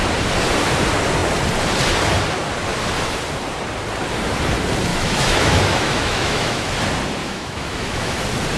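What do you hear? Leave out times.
Ocean surf breaking and washing over coastal rocks, a loud churning rush that swells and eases with each wave, about three surges.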